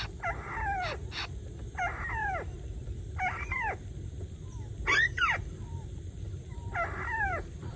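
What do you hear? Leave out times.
A bird calling over and over.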